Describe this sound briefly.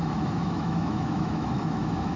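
Steady cabin noise inside a Boeing 747-400 airliner in descent: the even rumble of the jet engines mixed with airflow rushing past the fuselage, unchanging throughout.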